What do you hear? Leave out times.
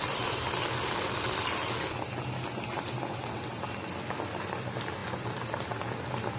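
Batter-coated bottle gourd slices deep-frying in hot oil in a kadai.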